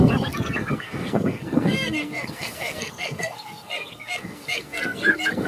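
Male Greater Prairie-Chickens cackling at each other in a territorial confrontation on the lek: a loud burst right at the start, then a fast, continuous run of short harsh calls, several a second.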